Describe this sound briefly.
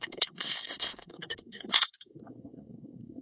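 Scattered light metallic clicks and clinks with some rustling, like fencing wire and hand tools being handled.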